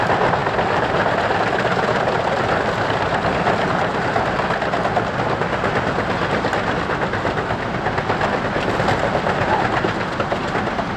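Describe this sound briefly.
Jenz HEM 593 Cobra truck-mounted drum chipper working under load, chipping conifer branches and tree tops fed in by its crane. A steady, dense, rapid rattle and crackle of wood being cut runs over the heavy engine.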